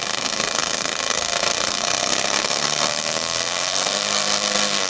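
Half-bridge solid-state Tesla coil firing sparks from its breakout point: a harsh, pitched buzz set by the interrupter pulse rate. In the second half the pitch glides up and down like a race car or motorbike as the pulse rate is varied.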